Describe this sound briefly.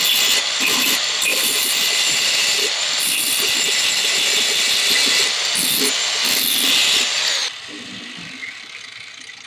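Electric angle grinder running at full speed on a 3/8-inch steel plate, a steady high whine with the grinding noise swelling and easing as the disc bears on and lifts off the metal, cleaning layout marks from a weld test coupon.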